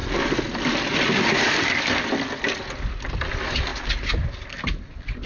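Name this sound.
ice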